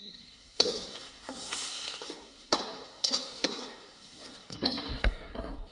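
Sliding glass patio door being handled and opened, a series of sharp knocks and clicks spread over several seconds. A low rumble comes in near the end.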